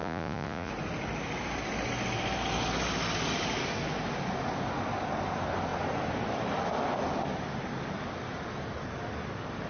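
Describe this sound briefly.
City street traffic: a steady rumble of vehicles.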